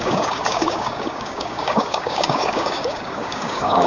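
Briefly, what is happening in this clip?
Flowing river water rushing steadily around a wading angler, with a few sharp clicks.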